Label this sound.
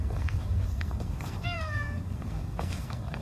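cat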